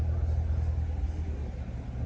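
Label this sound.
car engine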